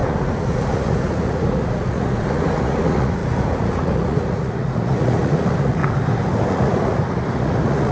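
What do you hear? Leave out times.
Wind on the microphone and lapping harbour water, with the low steady drone of a ferry's engines underneath.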